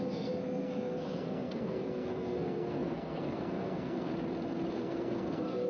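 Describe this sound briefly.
Caterpillar 953 track loader heard from the operator's seat: a steady, loud diesel engine and running gear, with several whining tones that slide up and down in pitch as it works.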